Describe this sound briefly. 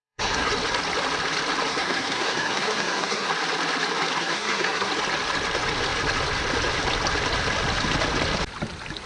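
Shallow mountain stream running over rocks.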